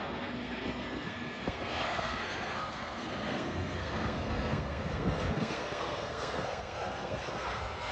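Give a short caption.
Jet engines of an Airbus A320-family airliner on final approach with its landing gear down, passing by.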